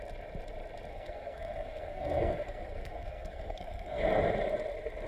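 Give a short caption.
Muffled underwater noise heard through a camera's waterproof housing.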